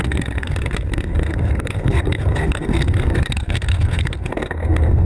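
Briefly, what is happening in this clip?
Wind rumbling on a bike-mounted action camera, with the knobby tyres crunching over the trail and the bike rattling and knocking over bumps.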